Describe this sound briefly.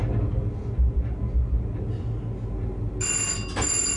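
Train running along the track with a steady rumble.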